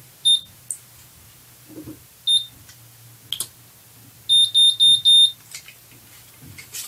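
Curl Secret automatic hair curler beeping while it times a curl on its 8-second setting: a single high beep about every two seconds, then four quick beeps about four and a half seconds in, signalling that the time is up and the curl is ready to release.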